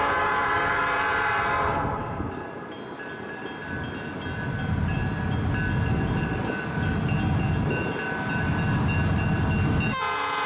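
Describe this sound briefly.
Passenger cars rolling past with clickety-clack over the rail joints.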